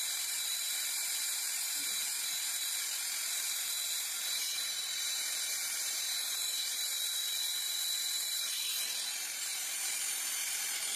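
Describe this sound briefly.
Brazing torch flame hissing steadily while it heats a copper line joint on a heat pump reversing valve, with a thin steady high tone over the hiss for much of the time.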